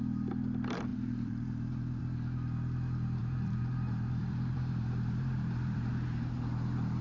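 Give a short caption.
Motor vehicle engine running under wind and road rush while moving.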